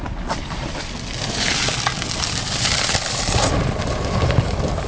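Wind rumbling steadily on the camera microphone while a plastic Hobie kayak is moved over gravel and concrete toward the water. A hissing scrape of the hull on the ground runs for about two seconds in the middle, with a few light knocks.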